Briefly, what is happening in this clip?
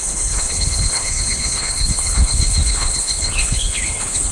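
Cicadas droning steadily in the trees.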